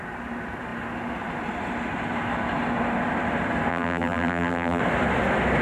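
Class 50 diesel-electric locomotive with its English Electric 16-cylinder engine, running with a steady hum and growing steadily louder as it approaches at the head of a passenger train.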